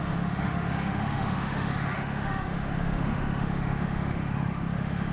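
Motocross motorcycle engines running on the track, heard as a steady buzzing drone.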